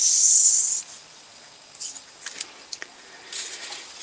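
Handling of a paper greeting card: a one-second swish of card sliding at the start, then a few faint paper rustles and light taps.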